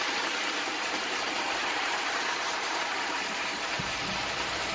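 Steady sizzling from a hot skillet as freshly poured water and coconut milk bubble around a whole red snapper and vegetables. A low knock comes about four seconds in as the pan is gripped by its handle.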